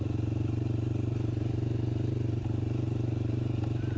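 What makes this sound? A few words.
vehicle engine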